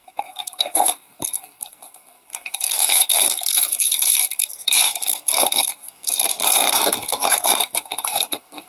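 Foil wrapper of a 1997-98 SPx hockey card pack being torn open and crinkled in the hands: a few light crackles, then about six seconds of dense crinkling with one short pause.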